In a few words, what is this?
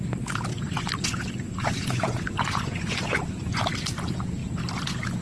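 water splashing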